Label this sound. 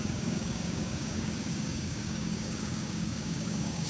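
background noise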